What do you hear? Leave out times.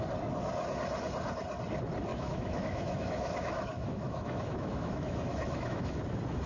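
Express passenger train running along the track.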